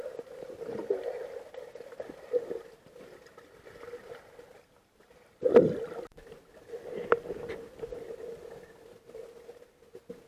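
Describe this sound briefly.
Underwater sound picked up by a camera below the surface.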